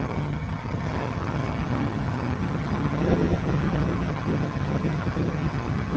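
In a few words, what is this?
truck engine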